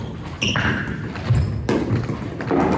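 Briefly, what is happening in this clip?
Pickleball play in a gymnasium: sharp paddle hits on the plastic ball and the ball bouncing on the hardwood floor, echoing in the hall.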